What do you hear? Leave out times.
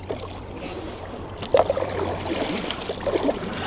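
Water splashing and trickling against a moving pedal kayak's hull.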